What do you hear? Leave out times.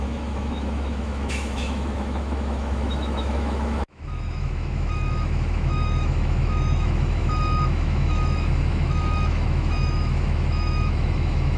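Heavy diesel earthmoving machinery running under load.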